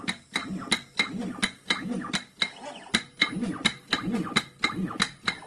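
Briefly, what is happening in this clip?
Home-built organ paper-roll punching machine at work.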